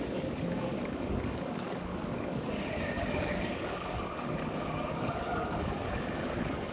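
Wind buffeting a handheld phone's microphone while the phone is carried along: a steady, rough low rumble with no distinct events.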